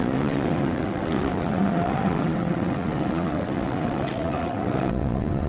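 Compressed-air paint spray gun hissing steadily, with the air compressor running beneath it. The sound changes abruptly about four and a half seconds in.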